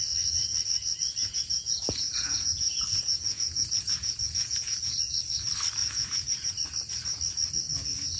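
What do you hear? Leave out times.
Steady chorus of insects: a shrill, high-pitched trill pulsing rapidly and evenly, with a fainter, even higher band above it. A few soft rustles break in now and then.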